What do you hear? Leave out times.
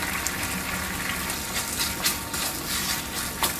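Chopped steak sizzling in sauce in a frying pan, with small pops and scrapes.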